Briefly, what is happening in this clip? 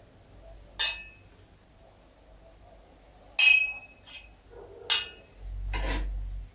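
A metal spoon clinking and scraping against a stainless steel saucepan as sauce is spooned out: several sharp clinks spread through.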